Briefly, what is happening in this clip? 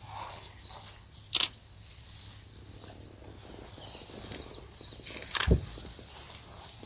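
Elephants walking past on dry grass and brush: soft rustling and scuffing footsteps.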